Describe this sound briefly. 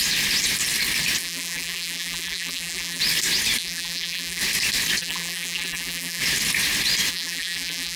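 Rain falling: a steady, thin high hiss with many separate raindrops ticking through it at uneven intervals.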